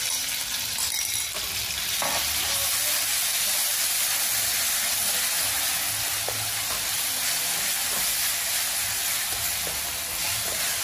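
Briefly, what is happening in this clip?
Wooden spatula scraping and tapping a metal wok of frying garlic.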